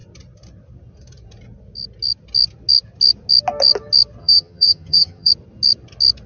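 A cricket chirping steadily, about three short high chirps a second, starting about one and a half seconds in.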